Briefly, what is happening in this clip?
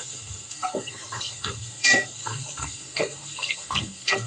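Wooden spoon stirring chicken in masala in a metal pot, knocking and scraping against the pot in irregular clicks.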